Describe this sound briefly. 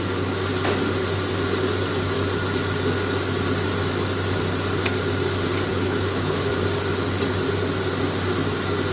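Steady roar of a commercial wok range, its gas burner and extraction hood running, with a low hum underneath.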